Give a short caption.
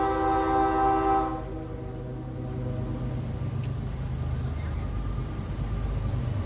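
Approaching CSX diesel freight locomotive sounding its multi-chime air horn.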